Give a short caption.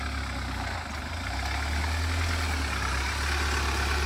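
Mahindra Thar's diesel engine running as the jeep drives an off-road track in two-wheel drive, a steady low rumble that grows louder.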